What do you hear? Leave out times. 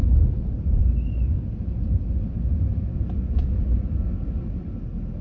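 Low rumble of a car driving, easing off as the car slows to a stop.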